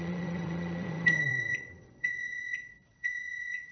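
Microwave oven running with a steady low hum that winds down in pitch as it stops. Three high beeps follow, each about half a second long and about a second apart, signalling that the cooking time is up.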